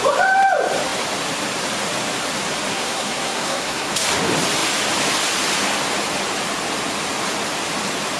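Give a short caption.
A waterfall pouring into a rock pool: a steady, loud rush of falling water.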